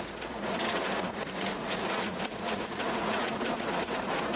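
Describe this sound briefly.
Car engine heard from inside the cabin while driving on a snowy ice track, its pitch rising and falling with the throttle, under a dense rattling clatter of tyres and snow against the car.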